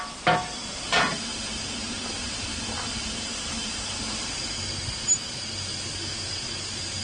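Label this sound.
steam locomotive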